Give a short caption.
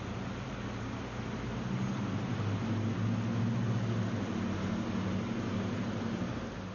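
Heavy rain pouring down in a steady hiss.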